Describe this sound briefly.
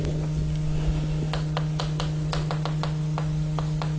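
Steady low electrical hum, with scattered light clicks and taps on top that come in bunches.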